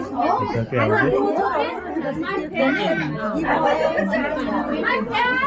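Several people talking over one another: a steady hubbub of overlapping voices.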